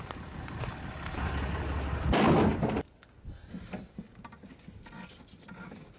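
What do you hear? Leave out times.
Plastic wheel chocks being handled and tossed into a pickup truck bed.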